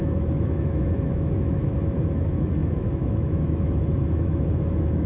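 Jet airliner cabin noise heard from a window seat over the wing: the turbofan engines and rushing air make a loud, steady low rumble with a steady hum tone above it as the plane climbs.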